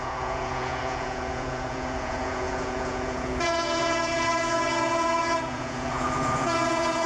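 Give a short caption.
EMD WDG4 diesel-electric locomotive.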